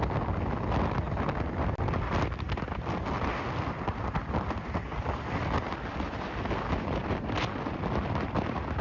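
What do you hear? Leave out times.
Wind buffeting the microphone: a loud, rumbling roar that rises and falls in irregular gusts.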